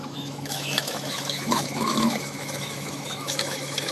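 Tap water pouring and trickling into a large plastic water bottle as it fills, over a steady low hum.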